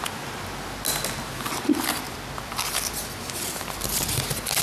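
A small folded paper slip being handled and unfolded close to a microphone: scattered short rustles and crinkles, with a louder burst of crinkling near the end.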